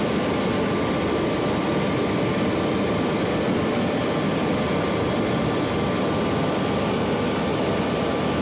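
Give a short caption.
Helicopter in flight heard from inside the cabin: loud, steady engine and rotor noise with a thin steady whine running through it.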